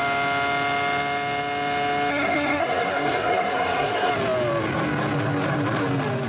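Ferrari F2002's 3.0-litre V10 Formula 1 engine held flat out at about 17,500 rpm, a steady high-pitched scream. About four and a half seconds in, the pitch falls in steps as the driver brakes and changes down through the gears.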